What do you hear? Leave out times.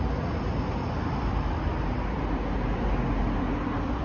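Steady low rumble of road traffic.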